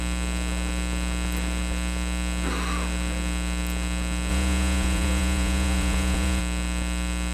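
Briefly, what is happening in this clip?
Steady electrical mains hum, a low drone with a stack of higher overtones, unchanging throughout.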